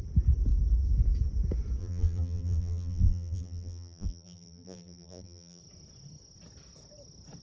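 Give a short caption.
Insect chorus, one steady high-pitched trill.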